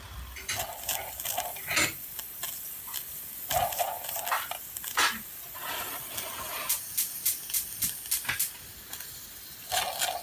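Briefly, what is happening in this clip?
Antique Bing toy steam engine running under steam: a quick, steady rhythmic chuffing over a sputtering steam hiss.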